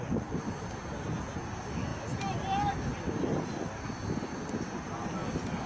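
Indistinct voices of players calling and talking across an outdoor rugby pitch, over a steady low rumble.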